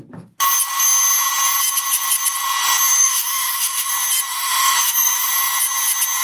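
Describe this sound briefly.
Knocks and rubbing as wood pieces and a square are handled on a table saw's crosscut sled.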